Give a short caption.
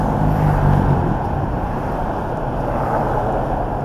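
Car engine and road noise while driving.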